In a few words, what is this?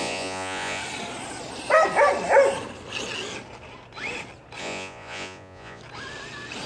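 dog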